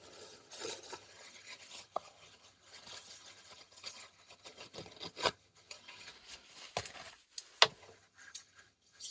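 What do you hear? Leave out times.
Camping gear being handled on a wooden shelf: soft rustling of packets with scattered clicks and light metal clinks, the sharpest a few single taps.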